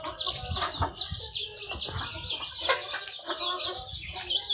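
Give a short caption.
Chickens clucking.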